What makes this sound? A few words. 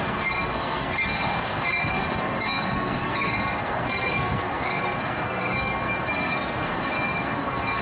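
locomotive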